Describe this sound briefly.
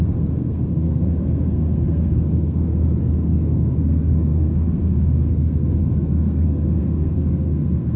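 Cabin noise in a Boeing 737-900ER over the wing during the climb after takeoff: its two CFM56-7B engines and the rushing airflow make a loud, steady, deep rumble with faint steady high tones above it.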